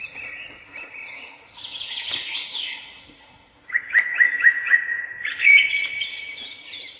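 Small birds chirping and singing in quick repeated notes. The chirping stops briefly about three seconds in, then comes back louder.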